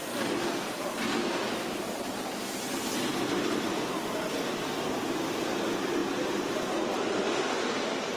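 Steady, loud background din with no clear engine note, with indistinct voices mixed in.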